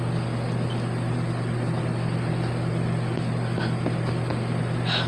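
Electric fan running steadily, a low hum with a haze of rushing air. A few faint taps and rustles come in the second half as pillows are moved about.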